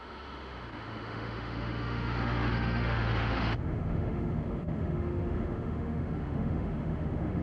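A car approaching along a road, its engine and tyre noise swelling to a peak, then cutting off abruptly about three and a half seconds in. After that comes the steady engine and road drone heard inside a moving car.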